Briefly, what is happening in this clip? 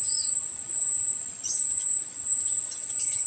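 A steady high-pitched insect drone from the riverside vegetation, with a few short bird chirps.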